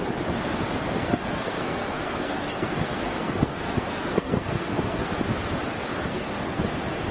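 Surf breaking and washing steadily onto a sandy beach, with wind buffeting the microphone.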